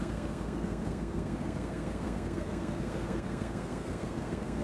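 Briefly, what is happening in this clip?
A boat's engine running steadily under way, a fast even low throb with a steady hum over it, mixed with the rush of water churned up in the wake and wind buffeting the microphone.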